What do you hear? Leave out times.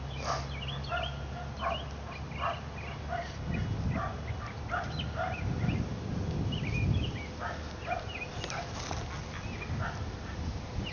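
Small birds chirping and calling over and over.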